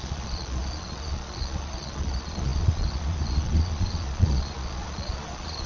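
A cricket chirping steadily, about two short high chirps a second, over a low, uneven rumble of wind on the microphone.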